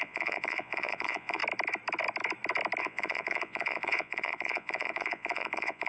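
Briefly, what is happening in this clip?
Harsh, heavily distorted logo audio from a stacked 'G Major' pitch-and-chorus effects edit.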